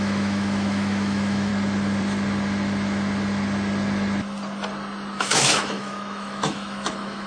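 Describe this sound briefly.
Morsø EH electro-hydraulic mitre guillotine at work: a steady motor hum.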